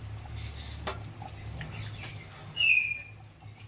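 A spoon clicking against an aluminium kadhai as mutton pieces are lifted out of simmering gravy, over a steady low hum. About two and a half seconds in comes a short high squeal that falls in pitch, the loudest sound.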